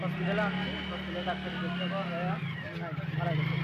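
A man speaking over the steady hum of a motor vehicle engine running close by, its pitch dipping a little past the middle and rising again near the end.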